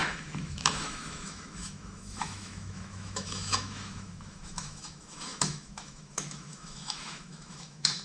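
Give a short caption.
Scattered small clicks, taps and scrapes as a plastic wall thermostat is handled and a small screwdriver works on its wiring terminal screws, over a faint steady low hum.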